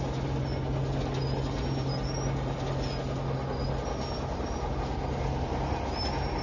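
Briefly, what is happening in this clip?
Small mobile asphalt drum-mix plant running while it produces hot mix: a steady rumble and grinding from the rotating drum with its burner lit.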